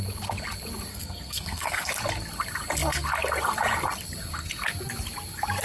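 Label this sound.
water splashing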